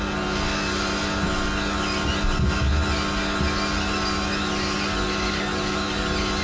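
Philips masticating juicer's motor running with a steady hum while an apple sits jammed in the feed tube, with a few low thumps about midway.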